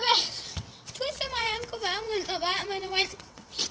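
A child's voice without clear words: a high rising exclamation at the start, then a long, wavering sung or drawn-out call from about a second in to near the end, with a short knock just before the call begins.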